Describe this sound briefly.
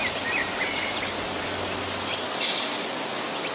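Outdoor garden ambience: birds chirping in short high calls over a steady background hiss.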